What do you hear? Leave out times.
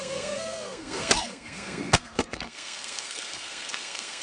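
FPV quadcopter's motors whining with a wavering pitch.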